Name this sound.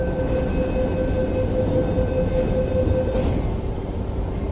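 train doors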